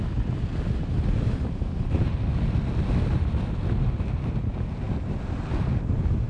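Wind buffeting the microphone of a camera mounted on a moving car, a steady low rumble, with road noise underneath.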